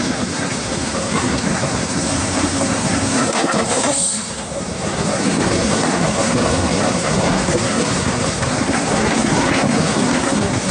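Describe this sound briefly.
Heavy diesel log trucks running under load, with the rumble and clatter of their wheels working over a rough gravel road.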